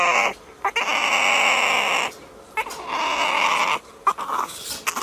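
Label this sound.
puppy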